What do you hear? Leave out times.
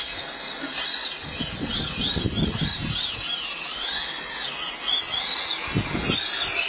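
Electric motor of a Tamiya TA01 radio-controlled drift car, a high whine that keeps rising and falling in pitch as the throttle is worked while the car slides around on tarmac.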